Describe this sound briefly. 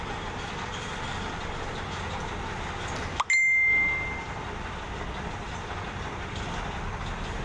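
Steady low rumble of a ferry's engine.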